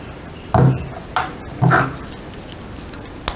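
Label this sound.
knuckle tapping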